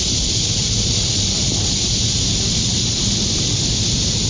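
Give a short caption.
Steady high-pitched chorus of insects in the lakeside trees, an even, unbroken hiss.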